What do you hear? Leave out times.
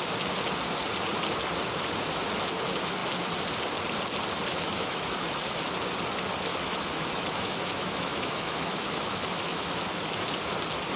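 Gentle, steady rain falling, an even unbroken patter.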